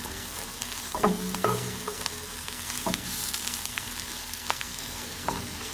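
Sliced mushrooms and red pepper strips sizzling and crackling in a hot skillet as a spatula stirs them, with a few sharp knocks and scrapes of the spatula against the pan.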